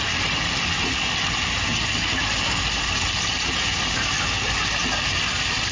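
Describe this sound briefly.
Vegetables cooking in a kadai with a little water: a steady sizzling, bubbling hiss, with a few faint ticks.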